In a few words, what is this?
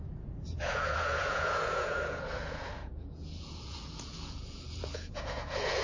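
breathing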